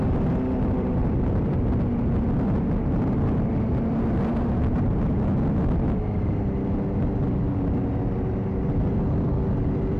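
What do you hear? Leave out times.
Motorcycle engine running under way, its pitch slowly rising and falling as the revs change, over a steady low rumble.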